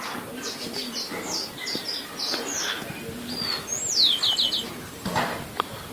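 Small birds chirping: a string of short, high chirps, with a few quick downward-sliding whistles a little past the middle.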